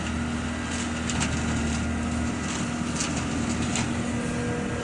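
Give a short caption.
ODB LCT650 leaf vacuum running steadily, its engine and fan drawing in dry leaves, with scattered sharp clicks and rattles as leaves and twigs strike the impeller.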